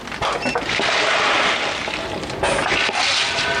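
Wood fuel pellets, soybean hulls and water dumping through a pneumatic bagger's opened knife valves into a plastic bag: a loud, continuous rushing, rattling pour, with a few sharp clicks near the start as the valves open.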